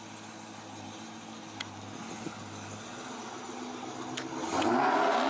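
Dodge Charger SRT Hellcat's supercharged V8 pulling away: a low, steady rumble, then a loud rev with rising pitch as it accelerates near the end.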